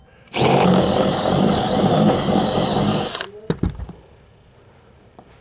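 Cordless drill, freshly recharged, boring a hole into the boat: a brief burst right at the start, then a steady run of about three seconds that stops suddenly, followed by a couple of knocks.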